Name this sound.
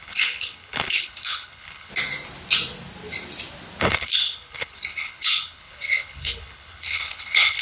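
carving knife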